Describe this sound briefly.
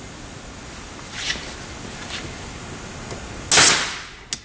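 Stamp Perfect SS pneumatic ring marking machine firing its internal hammer blow with the air pressure turned up to about 90.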